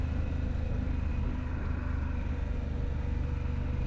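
Harley-Davidson Pan America 1250 Special's Revolution Max V-twin engine running steadily at light, even throttle at about 25 mph, heard from the saddle.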